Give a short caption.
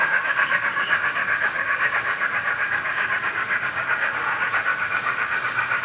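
HO scale model steam locomotive pulling a long train of coal hopper cars: a steady, fast, even clatter as the train runs.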